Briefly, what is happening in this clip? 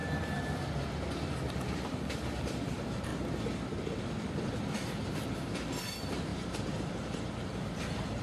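Canadian Pacific freight train rolling past: a steady rumble of steel wheels on rail with some clickety-clack and faint wheel squeal. The drone of its diesel locomotives comes through in the later part.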